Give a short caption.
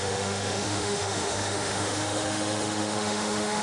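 Honda walk-behind lawn mower's single-cylinder four-stroke engine running steadily as it is pushed through tall grass.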